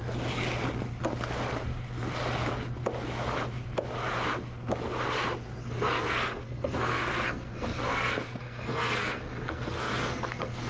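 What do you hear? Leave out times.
A backing sheet peeling off as a roll laminator is turned.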